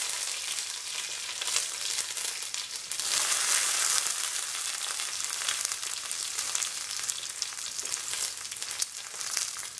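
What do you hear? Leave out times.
Chopped shallots, fenugreek seeds and dried red chillies sizzling in hot oil in a pan as they are stirred. The hiss of the frying swells and fades, with the occasional knock or scrape of the spoon against the pan.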